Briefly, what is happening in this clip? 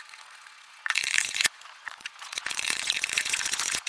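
Wooden boards and hardware being handled: scrapes, knocks and rattles of wood on plywood.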